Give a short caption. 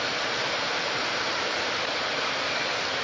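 Heavy rain falling steadily, a continuous even hiss.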